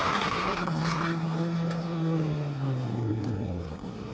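Nissan KA24DE four-cylinder with aftermarket intake and exhaust held at high revs while the tyres squeal, heard from inside the car; the squeal stops about a second in, and the revs fall away steadily in the last two seconds.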